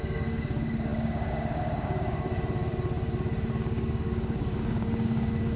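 Helicopter rotor and engine heard from aboard the helicopter: a loud, fast, even chopping beat.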